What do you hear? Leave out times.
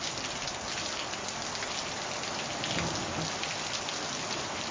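Steady rain from a thunderstorm: a dense, even hiss full of tiny drop hits, with no break.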